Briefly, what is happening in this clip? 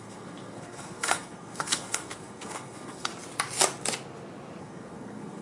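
Scissors cutting open a stiff plastic blister pack holding an SSD, with irregular snips, crackles and rustles of the plastic as it is cut and pulled apart.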